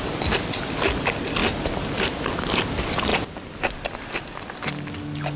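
Crisp, batter-fried tofu in sweet and sour sauce making small, irregular crunches and crackles, dying away about three and a half seconds in.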